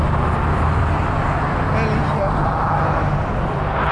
Mahnwache gegen die geplante Erweiterung bei Westfleisch in Hamm-Uentrop.
Nordrhein-Westfalen, Deutschland, 4 June, ~12:00